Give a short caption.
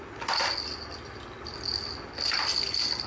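Hard plastic toys knocking on a tiled floor as they are handled: a few sharp knocks.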